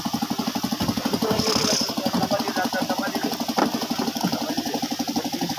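An engine idling with a fast, even knock, steady throughout, with voices faintly over it.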